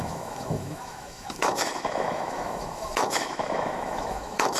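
Three single gunshots, about a second and a half apart.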